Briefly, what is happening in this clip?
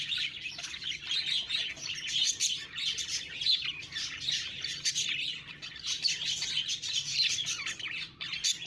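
Budgerigars chirping and warbling in a continuous chatter of quick, high, overlapping calls.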